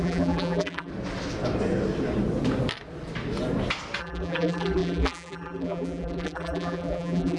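Indistinct background talk, with a few sharp clicks as the carrom striker hits the coins on the board.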